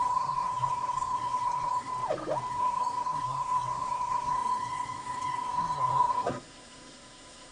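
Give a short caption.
Stepper motor of a DIY CNC Z axis driving its RM1605 ball screw: a steady high whine that briefly drops in pitch and climbs back each time the carriage slows and reverses, several times.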